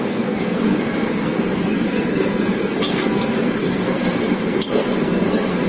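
A spoon clinks twice against a metal kadai, about three and four and a half seconds in, over a steady low hiss from the cooking.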